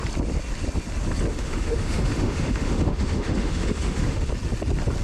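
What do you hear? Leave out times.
Mountain bike descending a dirt forest trail at speed: a steady rush of wind on the microphone with tyre noise and the rattle of the bike.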